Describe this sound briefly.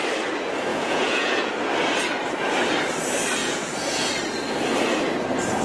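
Steel wheels of double-stack intermodal container cars rolling past at track speed.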